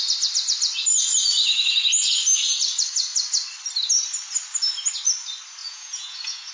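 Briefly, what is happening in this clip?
Songbirds singing.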